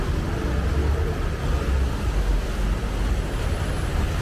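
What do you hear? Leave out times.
Steady city street noise dominated by a heavy low rumble, with no distinct events.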